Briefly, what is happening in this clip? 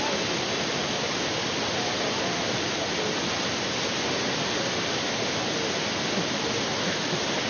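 Waterfall: falling water rushing steadily and evenly, with no change in level.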